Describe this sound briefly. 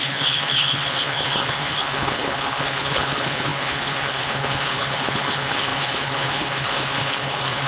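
Multirotor drone's electric motors and propellers running close to the camera it carries: a steady hum and whine over a hiss.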